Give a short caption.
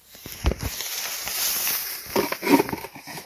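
Ford Model T trembler (spark) coil buzzing on a coil tester.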